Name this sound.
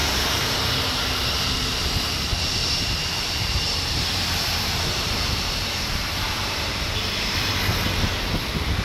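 jet engine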